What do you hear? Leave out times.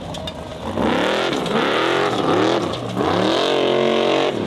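Formula Offroad hill-climb buggy's engine revving hard under full throttle, its pitch rising and falling again and again as it climbs.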